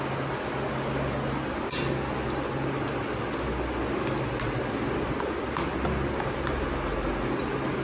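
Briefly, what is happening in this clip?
Metal spoon stirring a wet semolina and yogurt batter in a bowl: soft squelching.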